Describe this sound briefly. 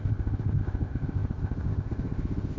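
Motorcycle engine running steadily at low revs, a rapid even chugging.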